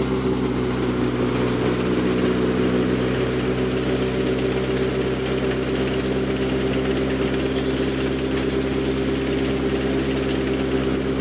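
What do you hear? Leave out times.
Tractor-driven wheat thresher running steadily under load as wheat is fed in: a continuous, even machine drone from the engine and the belt-driven threshing drum.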